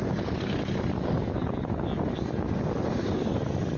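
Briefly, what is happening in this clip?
Motorcycle engine running steadily while riding, mixed with wind noise on the microphone.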